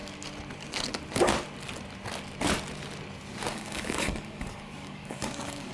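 Clear plastic packaging crinkling and tearing as it is cut and pulled open by hand, with several sharp crackles, the loudest just under one and a half seconds in.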